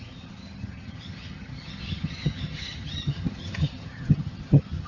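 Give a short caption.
Wild birds chirping in bursts of rapid high notes, with a few short rising-and-falling calls.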